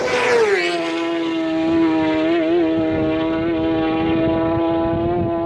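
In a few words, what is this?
motorcycle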